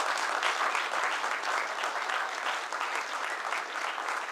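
An audience applauding: many people clapping together in a dense, steady patter.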